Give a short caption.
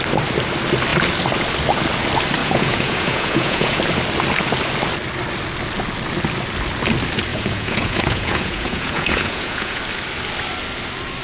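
Battered banana slices deep-frying in hot oil: loud, dense sizzling.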